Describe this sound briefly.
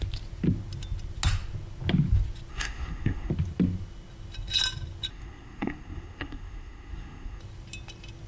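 Small steel parts of a Glock pistol slide being handled and taken apart by hand: scattered clicks, taps and metallic clinks.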